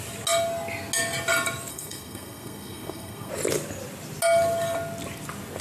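Metal spoon and fork clinking against a glass bowl of noodles: about five sharp, ringing clinks, the strongest at the start and about three-quarters through. A softer eating sound comes around three and a half seconds in as a spoonful reaches the mouth.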